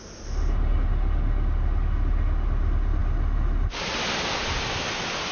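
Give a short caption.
Storm noise: a steady rushing of wind and water, in several cut-together stretches.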